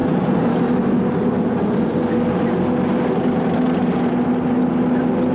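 Tank engines running in a steady, continuous drone, as a column of armoured vehicles moves.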